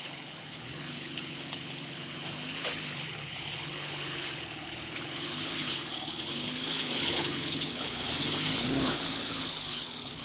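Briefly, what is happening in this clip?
Suzuki SJ413 off-roader's engine crawling through a water crossing and over rocks, getting louder as it comes closer.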